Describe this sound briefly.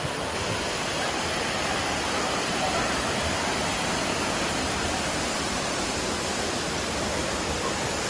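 Steady rush of running water, slowly growing louder.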